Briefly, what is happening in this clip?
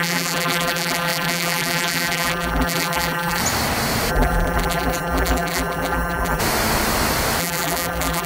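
Outdoor ambience.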